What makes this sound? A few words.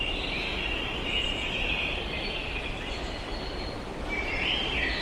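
birds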